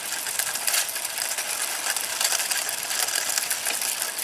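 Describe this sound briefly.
Bicycle rolling along an asphalt path: a steady, fast mechanical rattle and clicking from the moving bike, with tyre noise on the pavement.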